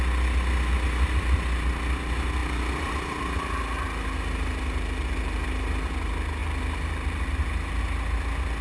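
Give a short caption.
Go-kart engine running under throttle, its pitch rising and falling a few times as the kart goes through the corners, over a heavy low rumble.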